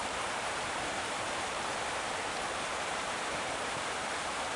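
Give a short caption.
Steady, even rushing background noise with no change in level, with a few faint short high chirps scattered through it.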